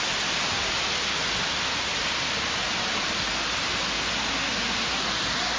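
Waterfall cascading over rock ledges into a shallow pool: a steady, unbroken rush of falling water.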